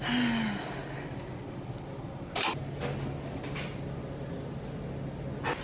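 Weight-stack gym machine in use: a sharp metallic clank about two and a half seconds in and a lighter clatter near the end, over a steady low hum, with a short scraping noise near the start.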